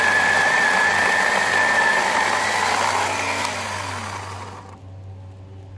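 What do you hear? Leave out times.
Scotts 24-volt cordless electric chainsaw with a 12-inch Oregon bar and chain cutting through a 9-inch oak log, its motor whine holding steady under load without struggling.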